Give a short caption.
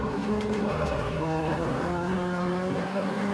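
Alfa Romeo 75 race car's engine heard from inside the cabin under hard driving, its pitch rising and falling again and again as it is revved out and shifted through the gears, with a couple of sharp drops in revs for braking or downshifts.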